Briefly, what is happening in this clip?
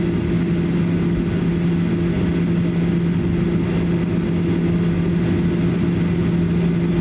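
Cabin noise of a Boeing 737-800 taxiing: a steady rumble and drone from its CFM56-7B jet engines at taxi power.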